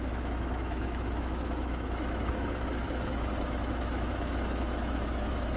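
Large diesel truck engine idling steadily.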